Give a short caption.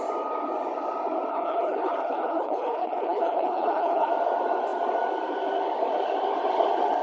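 Electric commuter train running along the track, heard from inside the carriage: a steady rumble and rush of wheels and air, with a faint whine that slowly rises in pitch.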